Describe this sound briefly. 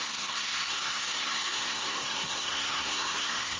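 Makita cordless drill spinning a hole saw, cutting a round hole through a wooden cupboard panel.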